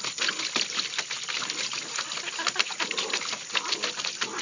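A puppy's paws splashing and sloshing through shallow water in a plastic kiddie pool, a steady run of small quick splashes.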